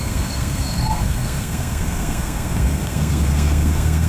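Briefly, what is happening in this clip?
Rural outdoor ambience.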